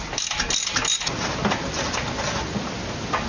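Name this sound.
ratchet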